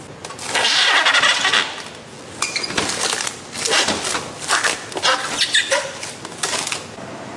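Clear plastic film pulled and wrapped around a plate of eel fillets: a one-second rushing tear about half a second in, then a run of crinkling and crackling as the film is pressed down.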